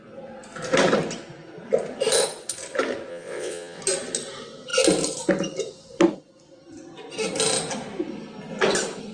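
Irregular clicks and clatter from a joystick being pushed and released to move through the pages of a speech-generating device, a sharp click about six seconds in.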